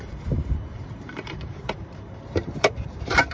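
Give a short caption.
Hands working plastic engine-bay parts and a silicone intercooler hose loose.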